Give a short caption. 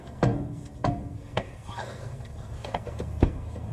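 A Chevy Silverado transfer case being shoved and shifted by hand up against the transmission's tail housing: a series of sharp, irregular metal knocks and scrapes over a steady low hum.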